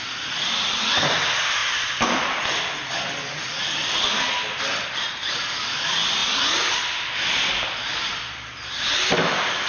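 RC monster truck's motor whining, its pitch rising and falling repeatedly as the truck speeds up and slows, with tyre hiss on concrete. A couple of sharp knocks about one and two seconds in as it hits ramps or obstacles.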